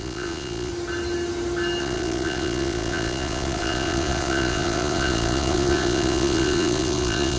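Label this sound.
locomotive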